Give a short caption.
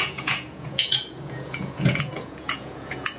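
Irregular metal clinks and knocks of a pressure cooker's lid and handle being worked open on a gas stove.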